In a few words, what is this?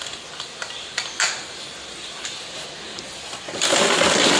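plastic packaging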